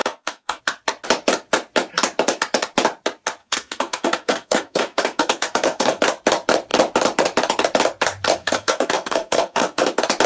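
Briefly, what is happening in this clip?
Hands clapping.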